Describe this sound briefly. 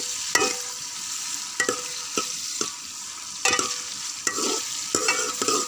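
Sliced onions sizzling in hot ghee in a metal cooking pot, the first stage of frying them.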